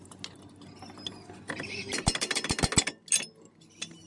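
Rapid mechanical clatter: a burst of about a dozen sharp strikes in just over a second, a little before halfway through, with scattered clicks and knocks before and one more strike after.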